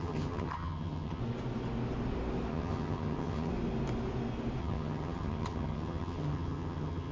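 Steady low hum of refrigerated glass-door drink coolers, with a single sharp knock about a second in.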